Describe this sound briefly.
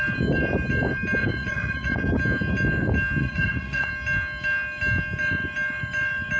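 Railway level crossing bell ringing steadily as the boom gates come down, over gusty wind buffeting the microphone.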